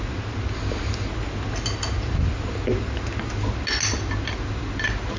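Light plastic clicks and taps of a trading card in a rigid clear plastic holder being handled and set into a display stand, a few separate clicks with the sharpest about three and a half seconds in, over a low steady hum.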